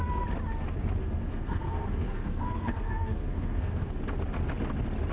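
Off-road vehicle driving fast over desert ground, heard from inside the cabin: a loud, steady low rumble of engine and tyres, with wind noise.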